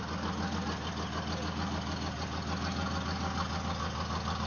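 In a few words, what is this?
car engine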